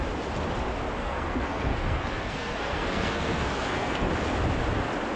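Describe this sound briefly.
Whitewater rapids rushing and splashing steadily, heard close to the water.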